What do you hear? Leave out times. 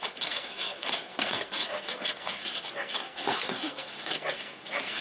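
Muay Thai sparring: boxing gloves and bare feet make irregular sharp slaps and thuds as punches land on guards and fighters step on the mat, over a steady high hiss.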